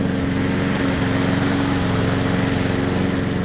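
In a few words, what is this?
lawn mower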